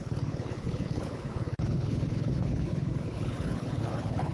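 Steady low rumble of outdoor street noise with wind on the microphone, jumping louder at a cut about two seconds in.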